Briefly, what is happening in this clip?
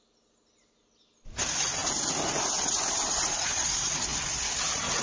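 Pressure washer jet spraying onto a Bajaj Chetak scooter's body.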